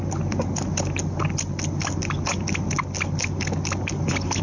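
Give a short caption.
A tabby cat suckling from a baby bottle.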